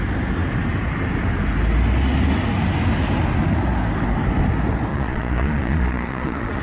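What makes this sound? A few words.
traffic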